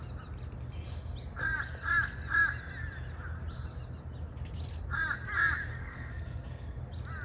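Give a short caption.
Backyard birds calling.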